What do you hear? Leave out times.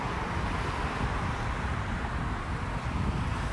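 Street traffic noise: a steady rumble of passing cars.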